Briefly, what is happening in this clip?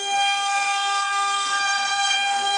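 CNC router spindle whining steadily as it carves a wooden column turning in the rotary axis, with compressed air hissing from a blow gun clearing the chips.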